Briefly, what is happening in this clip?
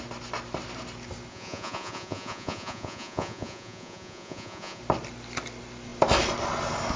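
Writing by hand on lined notebook paper: faint, quick scratching strokes of the writing tip, over a steady low hum.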